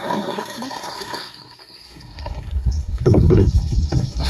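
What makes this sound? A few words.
canoe paddling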